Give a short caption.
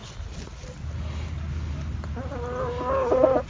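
Backyard hens clucking quietly as they feed.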